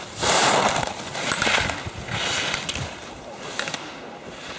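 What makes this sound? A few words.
skis on snow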